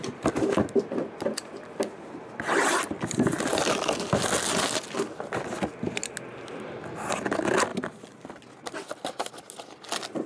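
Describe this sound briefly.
Cardboard trading-card boxes and foil card packs being handled and moved on a table, scraping and rustling.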